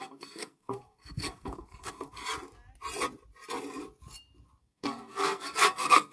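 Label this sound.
scraping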